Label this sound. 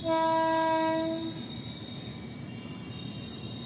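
train horn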